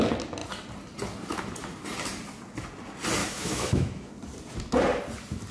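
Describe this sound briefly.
Cardboard box being handled and opened and a robot vacuum cleaner pulled out of it: rustling and scraping of cardboard and packing.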